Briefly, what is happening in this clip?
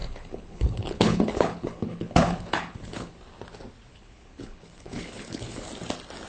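Aluminium hard carrying case handled on a table: a few sharp knocks and clicks as it is turned and opened.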